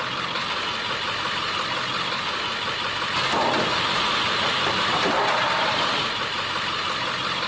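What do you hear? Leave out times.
Delivery truck engine idling steadily, with two louder stretches, each holding a pair of peaks, as the truck drives over the plastic water heater pans and rolls back.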